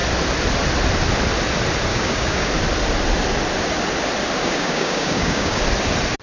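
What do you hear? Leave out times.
Steady rush of the Garona river's flowing water.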